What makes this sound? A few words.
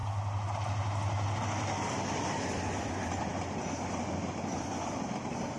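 train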